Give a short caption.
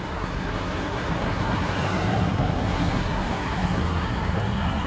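Road traffic passing.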